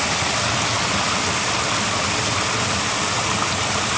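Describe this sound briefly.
Water pouring steadily down a muddy bank and splashing into a pool, a continuous rushing wash.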